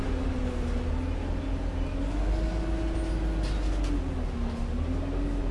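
Heuliez GX 317 GNV natural-gas city bus running under way: a steady low rumble with a droning engine note that slowly rises and falls in pitch. A few brief clicks or rattles about three and a half seconds in.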